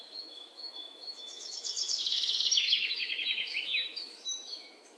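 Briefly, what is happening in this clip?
Birds singing: several loud bursts of fast, high trills, with a string of quick repeated high chirps between them.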